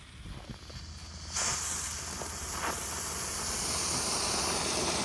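A pig-shaped firework fountain catches about a second in and sprays pink smoke with a steady, loud hiss.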